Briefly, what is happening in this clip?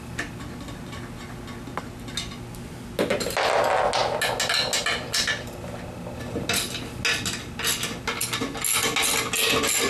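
Irregular metallic clicks and clinks of a wrench working the bolts that hold a Collins 5550 hydraulic pump to a barber chair's steel base.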